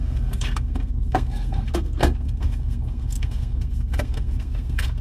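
Vehicle engine idling, heard from inside the cab as a steady low drone. Scattered light clicks and rattles sound over it.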